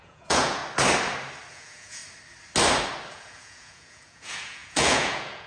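Gunshots in an indoor concrete shooting range, each a sharp crack with an echoing tail off the walls. There are five shots at uneven spacing: three loud ones about a second, three seconds and five seconds in, and two quieter ones just before the first and the last.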